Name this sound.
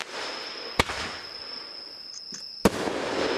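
firework cake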